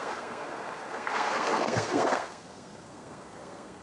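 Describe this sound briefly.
Sea waves washing in, two swells of surf.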